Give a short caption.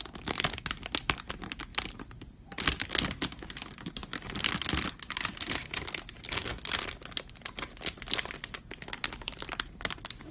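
Thin clear plastic bags holding plastic model-kit runners crinkling and rustling as they are handled, a dense irregular crackle with only brief pauses.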